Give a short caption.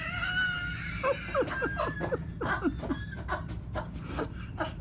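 A person laughing hard.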